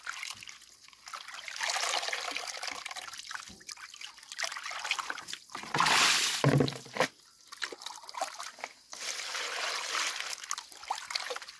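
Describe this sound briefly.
Hands swishing and rinsing leafy greens in a plastic basin of water, in irregular bouts of sloshing and trickling.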